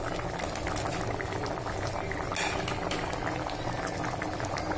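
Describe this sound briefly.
Thick pea-and-tomato curry gravy bubbling at a steady boil in a pan, a dense spitting and popping.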